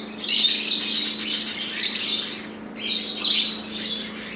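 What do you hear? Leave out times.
A crowd of caged pet birds, budgerigars among them, chirping and squawking without a break, over a steady low hum.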